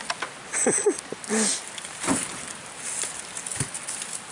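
Llama nosing right up against the camera: a few short snuffles and bumps on the microphone, with a brief pitched sound about half a second in.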